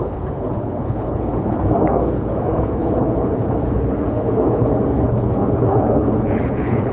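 Steady low rumble of distant engine noise, with a higher sound joining near the end.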